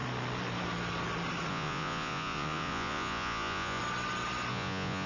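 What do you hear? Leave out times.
BMW R1100GS's 1085 cc boxer-twin engine running under way, its pitch rising and falling as the speed changes, under a steady rush of wind noise.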